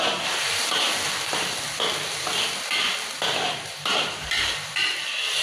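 Metal spatula stirring in a steel wok, knocking and scraping against the pan every half second to a second, over the steady sizzle of spice paste sautéing in oil.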